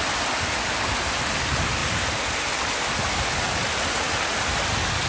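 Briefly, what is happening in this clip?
Steady rush of water falling down a small two-tier waterfall about 7 m high.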